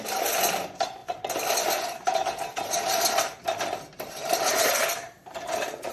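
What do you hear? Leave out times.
Manual push reel lawn mower.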